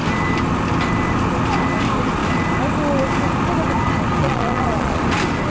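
Steady loud din of a large truck's engine running and fire hoses spraying water. A thin high beep repeats on and off through much of it, with distant voices underneath.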